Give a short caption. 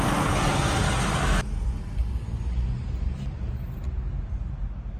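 Road and engine noise from inside a moving car driving alongside a car-carrier truck.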